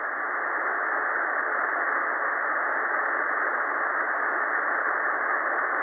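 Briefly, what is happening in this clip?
Steady shortwave band noise hissing from a Tecsun PL-990x receiver in lower-sideband mode on 7195.5 kHz, cut off above and below like a narrow voice channel. A few faint clicks break through now and then. This is the empty channel between transmissions while the calling ham station stands by.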